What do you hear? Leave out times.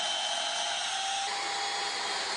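Chainsaw running flat out with a steady, high whine while cutting into a large log.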